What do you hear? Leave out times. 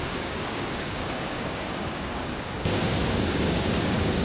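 Steady rush of a waterfall, an even hiss of falling water.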